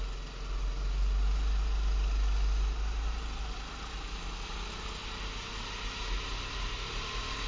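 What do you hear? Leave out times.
Go-kart engine running under throttle, its pitch rising and falling again and again as the kart speeds up and slows for corners, over a heavy low rumble.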